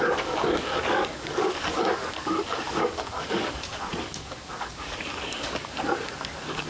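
Dogs panting, short irregular breaths and sniffs in quick succession that are busiest in the first half and thin out later.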